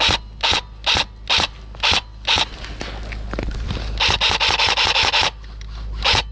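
Airsoft rifle firing single shots in quick succession: six sharp cracks about two a second, then a faster string around the middle, then another run of about seven near the end.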